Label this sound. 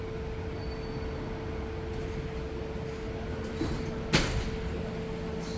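machinery hum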